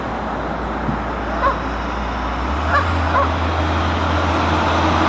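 Four short honks from Canada geese over a steady low rumble of road traffic, which grows louder a little past halfway.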